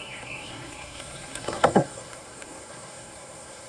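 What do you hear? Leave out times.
Steady high insect buzz across the reservoir.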